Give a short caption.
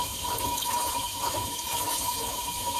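Whirlpool dishwasher washing: water from its spray arms spraying and splashing inside the tub, heard from inside the machine, with many small splats and a steady whine over it.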